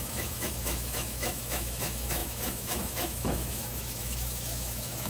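Running water spraying onto a plastic cutting table over a steady low hum, with a quick series of light knife clicks, about four a second, for the first half as a knife scores narrow V-shaped cuts into a flounder.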